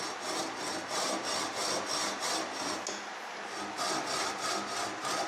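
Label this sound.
hand saw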